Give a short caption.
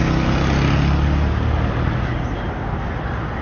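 City street traffic.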